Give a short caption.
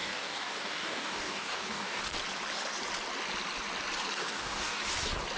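Small mountain creek running over rocks: a steady rushing of shallow water.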